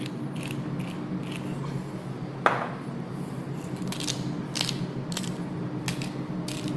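Hand-held salt and pepper mill twisted over a plate: a string of short, dry grinding ticks in bursts, with a knock about two and a half seconds in and another near the end. A low steady kitchen hum runs beneath.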